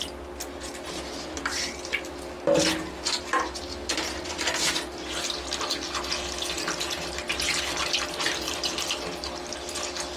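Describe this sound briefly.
Wet clothing sloshed and squeezed by gloved hands in a plastic basin of diluted bleach, with water splashing and running off the lifted fabric.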